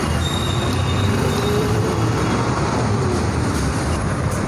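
Steady low rumble of passing vehicles, with a few faint high-pitched squeals.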